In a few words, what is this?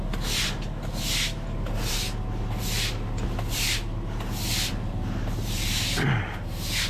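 broom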